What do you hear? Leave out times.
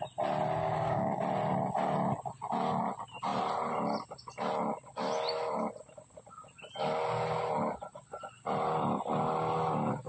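Chickens clucking in rapid runs, broken by longer drawn-out calls, over a steady high-pitched whine.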